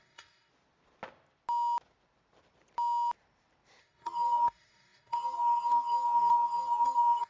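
Censor bleep: a steady high beep sounding three times briefly, about a second apart, then held for about two seconds near the end, blanking out swearing.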